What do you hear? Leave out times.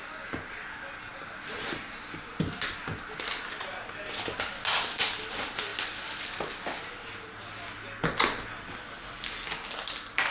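Hands unsealing a Panini Spectra football hobby box and tearing open its foil card pack: irregular crinkling of wrapper and foil with sharp snaps and tears of cardboard, and the light clicks of cards being handled.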